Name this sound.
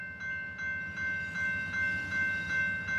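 train horn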